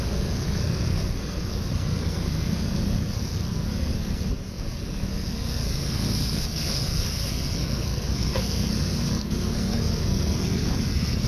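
Steady low engine rumble from a large coach bus driving slowly close by, mixed with the engines of motorbikes beside it.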